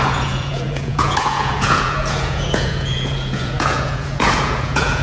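Pickleball paddles striking the hard plastic ball in a quick volley exchange: a string of sharp pops, roughly one every half second to a second, echoing in a large hall.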